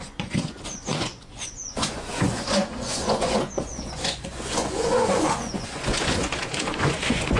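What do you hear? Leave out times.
Cardboard bike box being handled and unpacked: cardboard knocking, scraping and rubbing, bursts of packaging rustle, and short high squeaks of material rubbing together.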